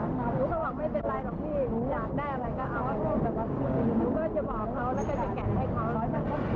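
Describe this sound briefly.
A woman speaking Thai, with steady low background noise under her voice.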